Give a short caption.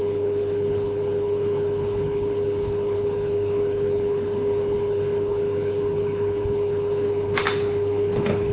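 A steady machine hum with a constant tone.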